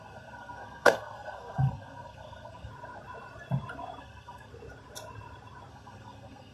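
Hands working on the engine's black plastic intake parts during dismantling: a sharp click about a second in, two dull knocks, then a light tick, over a steady workshop hum with faint high tones.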